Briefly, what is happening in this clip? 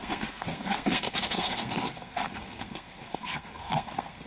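A metal spoon digging into an open cardboard box of corn starch.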